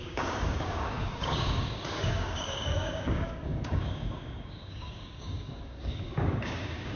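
Badminton rally: rackets striking the shuttlecock in several sharp hits, with shoes squeaking on the court floor and thudding footfalls between them.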